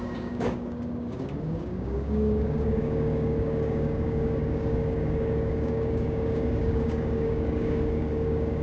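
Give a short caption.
Class 158 diesel multiple unit's underfloor diesel engine, humming steadily at idle.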